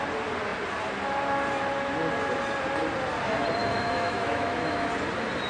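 Devotional singing: a voice holding long, drawn-out notes, the pitch stepping down a little about halfway through.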